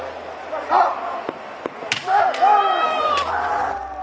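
Kendo sparring: several sharp clacks of bamboo shinai striking in the first half, then a long, drawn-out kiai shout near the end.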